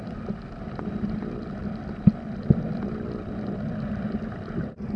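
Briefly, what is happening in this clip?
Boat engine humming steadily on the water, with splashing and occasional knocks.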